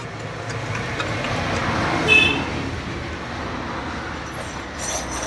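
Road traffic passing close by: a vehicle's engine noise swells to a peak about halfway through and then fades back, with a brief high-pitched squeak at its loudest, over a steady low hum.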